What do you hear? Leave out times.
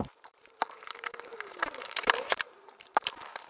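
Cloth rubbing and wiping over the ribbed seat of a Raleigh Chopper bicycle as it is cleaned with leather cleaner: a run of uneven scratchy, rustling strokes.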